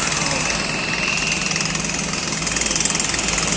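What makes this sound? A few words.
tugboat engine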